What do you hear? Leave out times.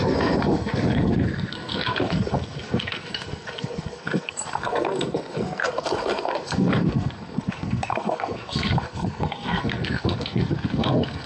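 Tyres of a Scott Speedster gravel bike rolling over a loose gravel path, an uneven crunching noise peppered with many small sharp clicks and rattles, with wind buffeting the action-camera microphone.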